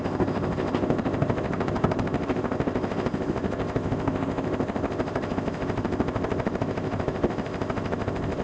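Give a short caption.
Steady whirring of a rotor aircraft's spinning blades, an even, unchanging noise with a constant hum underneath.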